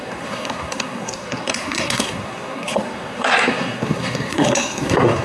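Workbench handling noise while a Makita hammer drill is being taken apart: a few light clicks, then several sharp knocks and clatters, the loudest about three and a half seconds in, as a screwdriver is set down on the wooden bench and the drill's metal gear housing is handled.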